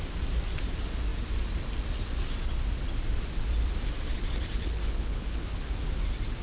At a cow meadow. A group of trees and bushes moving in the fresh late summer evening wind coming from the nearby valley.. The silent, windy atmosphere with sounds of the leaves, different kind of birds and finally some crows that fly by.
Roder, Wind in den Büschen
Auf einer Kuhweide. Eine Gruppe von Bäumen und Büschen bewegen sich im frischen sommerlichen Spätabend, der aus dem nahen Tal kommt. Die stille windige Atmosphäre mit Geräuschen von Blättern, verschiedenen Arten von Vögeln und schließlich einige Krähen die vorbeifliegen.
Roder, vent dans les arbres
Sur une prairie à vaches. Un groupe d’arbres et de buissons bougent dans le vent frais d’un soir d’été venant de la vallée proche en fin de saison. L’ambiance silencieuse et venteuse avec le bruit des feuilles, différents oiseaux et, à la fin, des corbeaux qui passent.
Luxembourg, 17 September 2011, 18:18